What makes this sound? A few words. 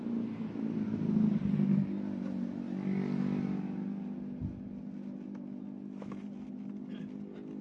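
vehicle engine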